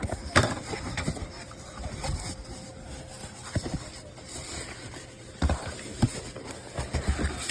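Corrugated cardboard case being handled and opened by hand: cardboard scraping and rubbing, with irregular knocks and taps. The loudest is a sharp knock near the end.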